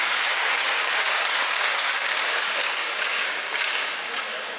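Crowd applauding with dense, steady clapping that eases off slightly near the end.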